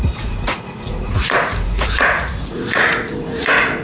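Chef's knife slicing butternut squash on a wooden cutting board: four evenly spaced knife strokes, one about every 0.7 s, in the second half.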